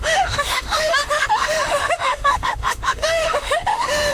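A man and a woman laughing together inside a car cabin, over the car's steady low rumble.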